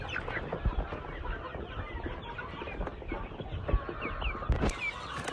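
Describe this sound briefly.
A flock of young Fayoumi chickens clucking and chattering as they crowd in to feed.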